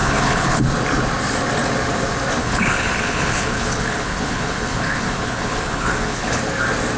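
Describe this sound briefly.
Dark ale being poured from a bottle into a stemmed glass in one long, steady pour.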